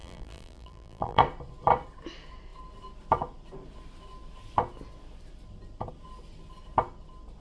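Wire whisk knocking and clinking against a glass mixing bowl while cornbread batter is whisked: about six sharp, separate knocks a second or so apart.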